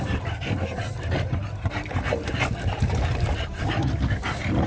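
Short-muzzled bully dogs snorting and grunting like pigs, their noisy breathing coming from their short noses, while hands scrub their wet, soapy fur.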